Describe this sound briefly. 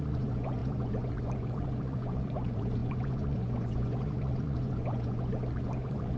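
Fish tank ambience: water bubbling continuously in an aquarium, with many fine bubble pops over a steady low hum.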